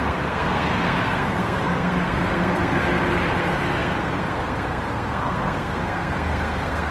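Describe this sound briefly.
Steady outdoor road-traffic ambience, an even continuous rumble with no single event standing out.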